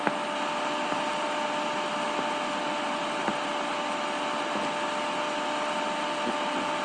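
Steady background hiss and electrical hum, with two faint steady tones, and a few soft clicks, the clearest just after the start.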